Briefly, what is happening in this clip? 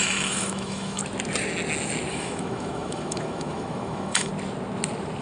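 Fishing reel being cranked to retrieve a lure.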